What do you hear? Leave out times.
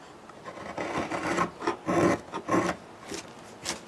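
Hand carving blade cutting and scraping out the hollow of a wooden ladle's bowl, lifting curled shavings. Runs of quick, short scraping strokes come with brief pauses between them.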